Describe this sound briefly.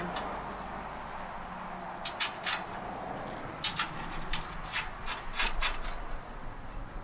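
Scattered metal clicks and clinks as steel bolts, washers and nuts are handled and fitted by hand into a steel engine-cradle bracket.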